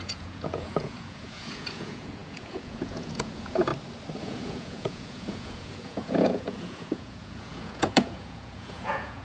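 Pliers clicking and knocking against a plastic tee fitting and its plug on a sprinkler line: scattered sharp clicks and short knocks as the plug is gripped and tightened after the blowout, the loudest a sharp double click about seven and a half seconds in.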